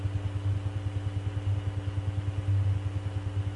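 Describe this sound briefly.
Steady background hum of an air traffic control tape recording while nobody is transmitting: a low hum with a few thin steady tones above it, unchanging throughout.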